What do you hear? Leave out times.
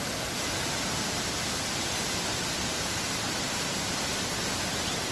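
Mountain stream rushing over boulders in white-water rapids and small cascades, a steady, unbroken rush of water.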